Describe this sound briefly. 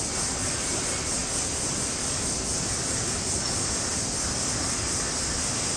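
Crickets chirping in a steady high chorus.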